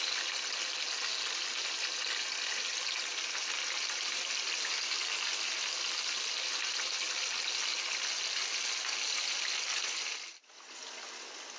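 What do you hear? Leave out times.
Breaded arrowtooth flounder fillets frying in hot oil in a skillet: a steady sizzle full of small crackles and pops.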